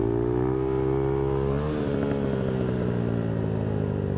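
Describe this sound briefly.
Honda Grom's 125cc single-cylinder engine running under throttle as the bike accelerates.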